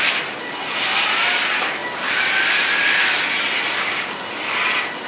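Small DC gear motors of a homemade Arduino Bluetooth toy car whirring in several spurts, each lasting about half a second to two seconds, as the car drives and stops under tilt control from a tablet.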